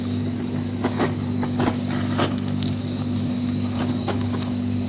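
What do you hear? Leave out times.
Handheld butane kitchen blowtorch hissing as its flame singes the feather stubble off raw chicken skin, over a steady low hum, with a few scattered clicks and taps.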